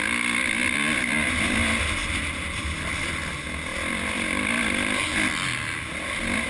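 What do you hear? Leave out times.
Motocross dirt bike engine revving up and falling off again and again as it is ridden hard around a dirt track, heard from the bike itself with a rumble of wind and chassis noise on the microphone.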